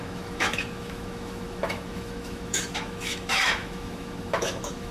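Metal fork stirring thick potatoes in a pot, scraping and clinking against the pot about six times, roughly once a second, the loudest a little past halfway.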